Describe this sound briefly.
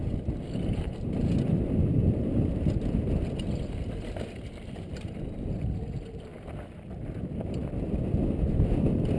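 Downhill mountain bike ridden fast down a dusty dirt and gravel trail: a low rumble of knobby tyres and rattling bike, mixed with wind rushing over the helmet-mounted camera.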